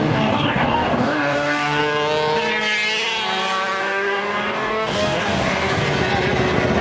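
A motorcycle accelerating hard past at close range. Its engine note climbs, then falls as it goes by and away, and cuts off abruptly about four and a half seconds in. Crowd chatter fills the rest.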